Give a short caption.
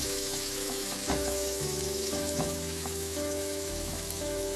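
Sliced shiitake mushrooms sizzling in oil in a nonstick frying pan, stirred with a silicone spatula that gives light scattered clicks against the pan.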